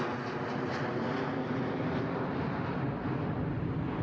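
Jet airliner engines running loud and steady as the aircraft flies low overhead: a dense rumble with a low hum running through it.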